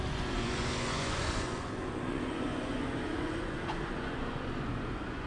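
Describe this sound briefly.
Street traffic over a steady low rumble.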